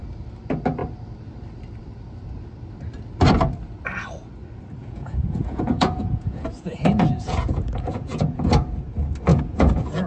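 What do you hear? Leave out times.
A crowbar prying at the locked metal glove box of a 1964 Chevy Impala.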